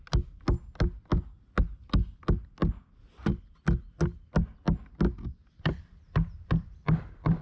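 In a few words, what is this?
wood knocking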